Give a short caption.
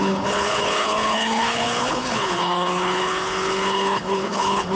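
Peugeot 206 S1600's 1.6-litre four-cylinder rally engine heard from inside the cabin at full stage pace.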